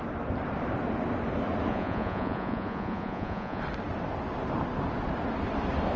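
Steady, even rumble of road traffic.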